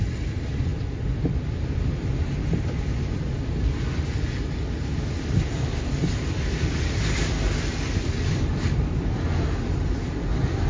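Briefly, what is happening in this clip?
Steady low rumble of a car driving on a wet road, heard from inside the cabin: tyre and road noise on wet pavement.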